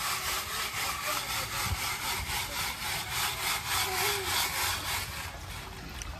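Rhythmic rasping scrape of dirt and gravel being worked through a gem-mining sifting screen, about four strokes a second, fading out about five seconds in.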